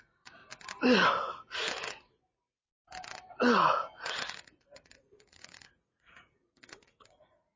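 A man grunting with effort through reps of chest-supported dumbbell rows: two loud grunts falling in pitch, about half a second in and about three and a half seconds in, each followed by a shorter breath out, and another grunt begins at the very end.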